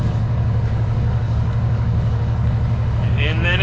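Diesel engine of a semi-truck heard from inside the cab, running with a steady low drone at highway speed while pulling a heavy trailer load. A man's voice starts near the end.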